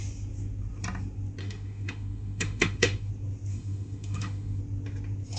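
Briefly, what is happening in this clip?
Scattered light metallic clicks and ticks, about ten at uneven spacing, from an Allen key and bolts with washers being fitted through the tilt-mechanism plate into the seat of a Cougar Armor One X gaming chair. A steady low hum runs underneath.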